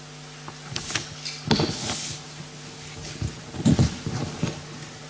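Microphone handling noise: a sharp knock about one and a half seconds in, then a cluster of dull thumps and rubbing around three and a half seconds in, over a steady low hum.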